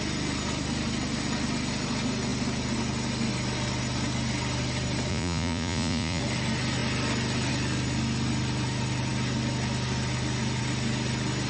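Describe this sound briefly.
Pressure washer running steadily, with an engine hum under the hiss of water jets from a rotary surface cleaner working over concrete.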